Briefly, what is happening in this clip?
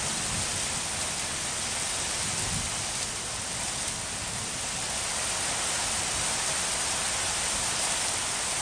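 Heavy rain falling steadily through a thunderstorm.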